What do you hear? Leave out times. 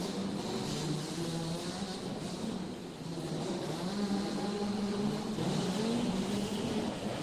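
Several small motocross bikes, among them a KTM 65 SX two-stroke, revving around an indoor dirt track. Engine pitch rises and falls over and over as the riders open and close the throttle, with several engines overlapping in the hall.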